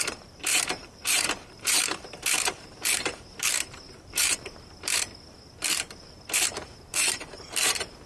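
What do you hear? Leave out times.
Socket ratchet clicking as it is swung back and forth to drive a longer bolt into a motorcycle's passenger peg bracket.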